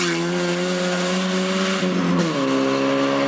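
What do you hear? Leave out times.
Rally car approaching and passing close at speed on a gravel stage, its engine note climbing steadily under hard acceleration.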